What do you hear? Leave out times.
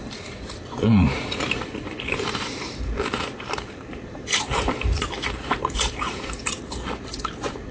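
Someone chewing crunchy Whole Shabang potato chips close to the microphone, with scattered sharp crunches.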